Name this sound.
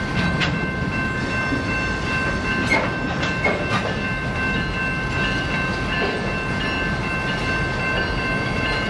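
freight train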